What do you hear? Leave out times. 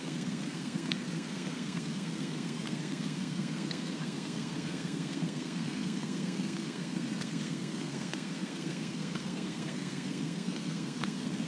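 Steady rain falling, with faint scattered ticks of single drops.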